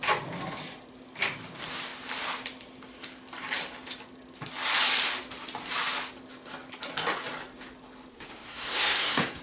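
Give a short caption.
Cardboard box being cut and pulled open with a knife: a run of scrapes, rips and knocks, with three longer, louder rasping tears spread through it.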